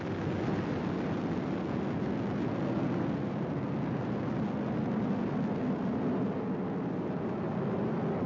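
Atlas V rocket engines running during ascent just after liftoff, a steady, deep rushing noise with no breaks.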